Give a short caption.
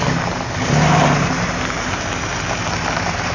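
Cars driving slowly past one after another on a gravel drive: engines running at low revs over a steady crunch and hiss of tyres rolling on loose gravel, swelling briefly as each car goes by.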